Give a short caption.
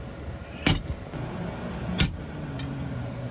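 Hammer blows on a steel blade resting on an anvil block.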